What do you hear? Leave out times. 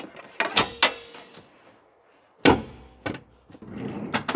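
Rear seats of a Mitsubishi Delica van being folded and latched by hand: a string of clicks, clunks and thuds from the seat latches and hinges.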